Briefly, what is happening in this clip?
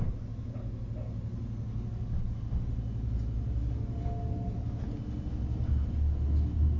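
Heard from inside a modern tram in motion: a steady, low-pitched running noise of wheels on the rails.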